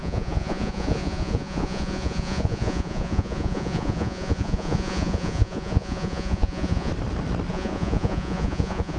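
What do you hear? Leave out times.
Sport motorcycle engine running at road speed, heard through heavy wind noise on the microphone.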